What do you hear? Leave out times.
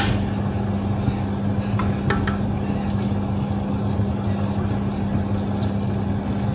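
Metal tongs and a spoon clicking and tapping against a steel pot while turning frying zeppole.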